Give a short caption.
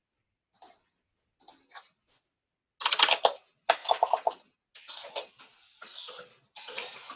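Computer keyboard typing in irregular bursts of quick clicks, with short pauses between bursts.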